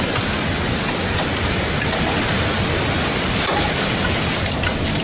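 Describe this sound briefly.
Light metallic clicks and taps of hand tools and fittings on a screw air compressor's oil separator tank being reassembled.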